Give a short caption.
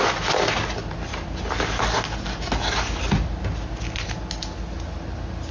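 Hands handling 5.25-inch floppy disks in paper sleeves, a sheet of labels and a cardboard box.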